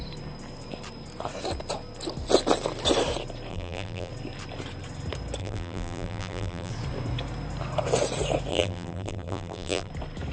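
Close-up mouth sounds of a person eating, biting and chewing food with wet clicks and crunches. The chewing comes in two louder clusters, about one and a half seconds in and again about seven and a half seconds in.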